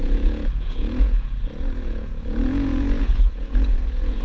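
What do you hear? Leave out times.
Husqvarna FE 450's four-stroke single-cylinder engine pulling hard at racing speed, its revs rising and falling again and again. Under it is a constant heavy low rumble of wind on the camera microphone.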